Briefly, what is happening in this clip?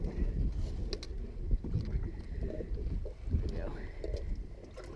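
Low, irregular wind rumble on the microphone, with scattered knocks and the rustle of a jacket rubbing over the camera.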